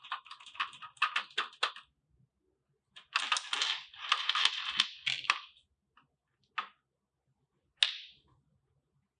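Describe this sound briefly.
A clear plastic blister tray and a magnetic silicone cable clip being handled, giving three bursts of dense crackling and clicking with a few single sharp clicks between them.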